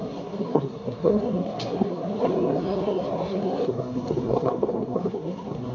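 Low rumbling background noise with a few faint clicks; a steady low hum starts about five and a half seconds in.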